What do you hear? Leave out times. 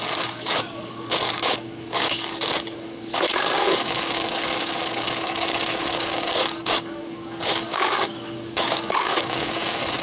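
HK-5320 micro servos jittering: a steady buzz that cuts out and keeps breaking into short irregular bursts, the twitching of servos that will not hold still at their set position.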